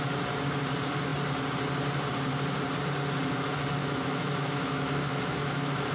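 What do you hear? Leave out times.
Industrial air compressor running with a steady, unchanging hum.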